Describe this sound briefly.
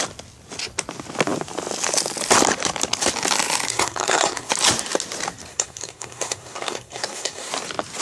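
Plastic toy packaging being opened by hand: steady crinkling and rustling of the plastic blister pack and bag, with sharp crackles and rips.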